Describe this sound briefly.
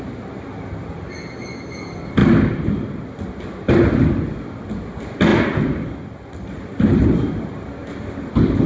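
Repeated box jumps onto a wooden plyo box.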